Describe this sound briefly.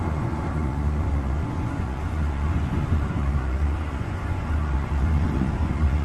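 Car ferry's engines running under way, a steady low drone.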